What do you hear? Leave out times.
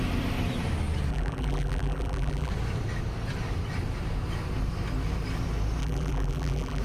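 Truck engine running under way, heard from inside the cab, with road noise.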